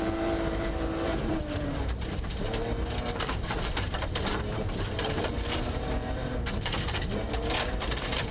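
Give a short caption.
BMW 325 Group H rally car's straight-six engine revving hard, its pitch climbing, holding and dropping again and again through gear changes at full speed on gravel, heard from inside the cabin. Gravel crunches and stones clatter against the underside over a constant low road rumble.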